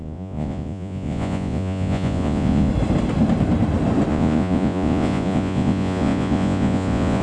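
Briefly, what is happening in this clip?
A six-car 115 series electric multiple unit running past close by, its wheels clacking over rail joints.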